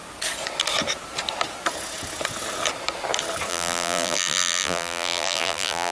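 Boxer puppy scuffling on carpet against a couch: scattered clicks and scrapes, with a short loud rustle about four seconds in.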